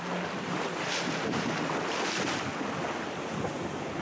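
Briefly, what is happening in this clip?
Wind buffeting the microphone over the rush and splash of open water around a moving boat.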